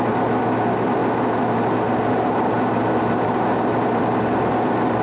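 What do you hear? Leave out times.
The 96-inch faceplate table of a 1955 King 100-inch vertical turret lathe spinning at speed under its 75 hp AC drive.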